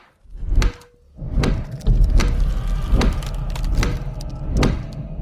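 Pendulum metronome ticking at a steady, slow beat, eight ticks a little under one a second apart, each with a deep thud beneath it. From about two seconds in, a low rumble swells underneath.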